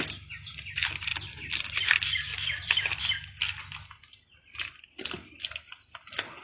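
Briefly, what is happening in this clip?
Crinkling and tearing of the wrapper of a pack of M-seal epoxy putty as it is opened and handled, in irregular crackly bursts.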